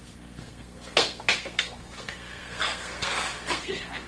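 Three sharp taps in quick succession a little over a second in, then a brief rustle of movement near the end.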